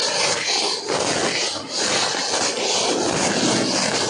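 Whiteboard duster rubbing across a whiteboard in several wiping strokes.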